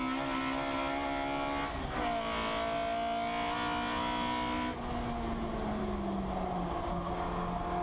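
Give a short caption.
Citroen Saxo race car's engine running hard, heard inside the stripped cabin. The engine note climbs slowly and drops sharply a few times as the revs change.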